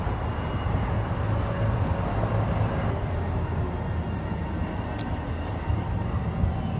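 Steady low rumble of outdoor vehicle background noise, with a faint click about four and a half seconds in.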